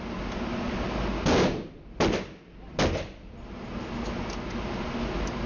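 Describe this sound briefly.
Gunshots from other lanes of an indoor range, about ten sharp reports at irregular intervals, over the steady whir of the motorized target carrier bringing the paper target back to the stall.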